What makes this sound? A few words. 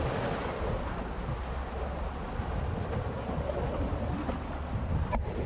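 sea waves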